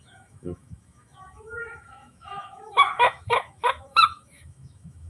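Newborn baby monkey calling: a few faint short calls, then a quick run of about five short, loud duck-like calls, roughly three a second.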